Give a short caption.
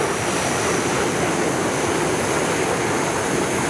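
Su-25 attack aircraft's twin turbojet engines running on the ground: a steady high whine over a jet rush.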